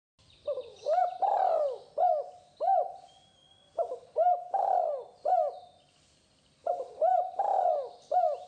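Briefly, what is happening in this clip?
Spotted dove (tekukur) cooing.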